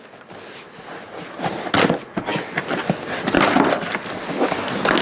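A parcel being handled and opened by hand: irregular rustling and scraping with a few sharper knocks, the loudest about two seconds in and near the end.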